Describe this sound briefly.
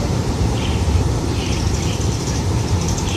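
Low, steady rumble of a diesel locomotive running light, uncoupled from its train, with short bird chirps recurring throughout.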